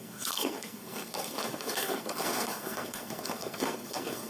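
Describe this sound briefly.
Flamin' Hot Cheetos being bitten and chewed close to the microphone: faint, irregular crunching, with a few louder spells of crunching scattered through.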